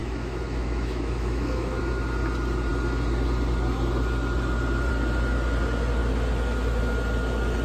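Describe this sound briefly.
Steady low background rumble with a faint high-pitched whine held throughout, and no distinct events.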